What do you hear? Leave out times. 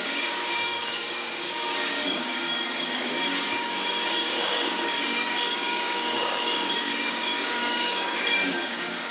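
Sanitaire upright vacuum cleaner running with a steady motor whine as it is pushed across the carpet, sucking up scraps of popped balloon rubber.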